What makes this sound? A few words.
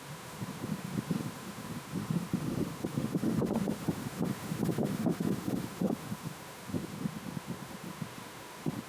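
horse hooves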